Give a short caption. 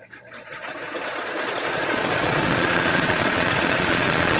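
Electric sewing machine stitching dense satin-stitch fill into small triangle motifs, run in bursts under hand-guided fabric.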